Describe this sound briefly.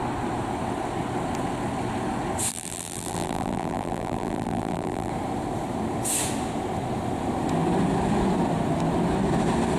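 Fire engine's diesel engine running steadily, with two short hisses.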